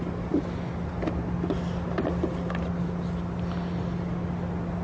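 A steady low hum over a low rumble, with a few light clicks and knocks in the first half.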